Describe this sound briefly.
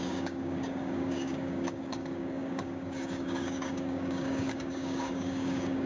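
Liebherr R954C demolition excavator running steadily.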